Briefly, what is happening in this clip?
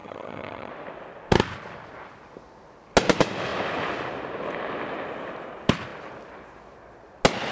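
A 20-shot 500-gram fireworks cake firing in sequence.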